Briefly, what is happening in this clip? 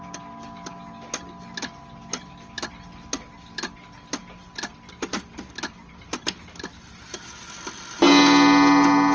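A Korean 31-day pendulum clock ticking.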